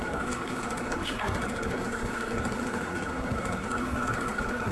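Steady machine hum with a constant pitched tone, and a single short sharp click about one and a half seconds in.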